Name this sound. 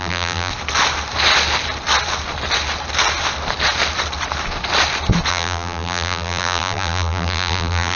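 footsteps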